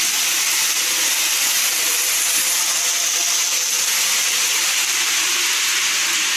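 N-gauge model train running across a plastic model truss bridge: a steady high hiss of wheels on track and the running motor, easing slightly once the train has cleared the bridge about three and a half seconds in.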